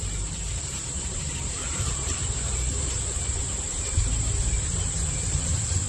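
Steady high-pitched insect drone, such as crickets, with uneven low rumble from wind or handling on a phone microphone that grows stronger in the second half.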